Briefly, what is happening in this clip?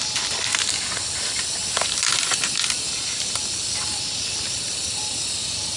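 Steady high-pitched chorus of insects.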